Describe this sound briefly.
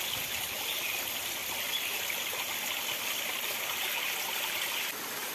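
Shallow rocky stream flowing and trickling between boulders.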